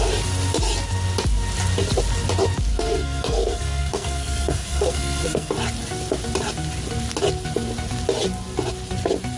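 Onions and tomatoes sizzling in hot oil in a pan while being stirred. A utensil scrapes and knocks against the pan many times.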